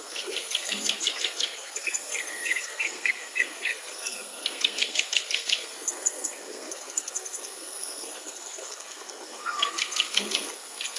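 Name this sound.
birds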